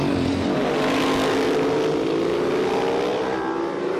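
A group of racing motorcycles passing close at high revs, one after another. Their engine notes slide down in pitch as each goes by, and the next one rises as it accelerates near the end.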